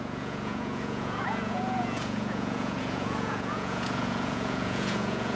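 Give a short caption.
A fire truck's engine running steadily, its level slowly rising, with people's voices and a few sharp clicks over it.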